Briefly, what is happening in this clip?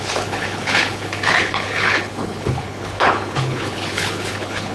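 Plastic paint bottles and a measuring cup being handled on a table: scattered light clicks and knocks.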